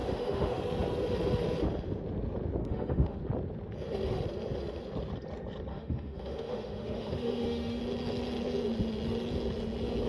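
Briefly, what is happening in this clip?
A 1500 W electric bike's motor whines under way, its pitch drifting up and down with speed. Heavy wind rumble on the microphone runs underneath.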